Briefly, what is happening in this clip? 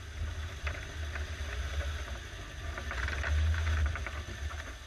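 Suzuki SJ413's 1.3-litre four-cylinder engine rumbling at low revs as the jeep crawls over rocks in low range.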